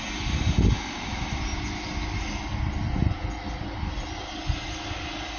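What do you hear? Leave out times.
Wind on the microphone: a steady hiss with irregular low buffeting gusts.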